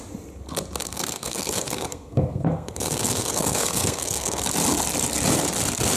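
Thin clear plastic packaging bag being cut with scissors and pulled apart: a few sharp snips and crackles at first, then continuous loud crinkling of the plastic from about three seconds in as the toy car is worked out of the bag.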